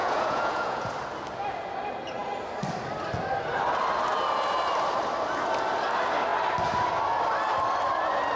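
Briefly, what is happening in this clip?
Volleyball arena crowd noise with voices and shouts during a long rally.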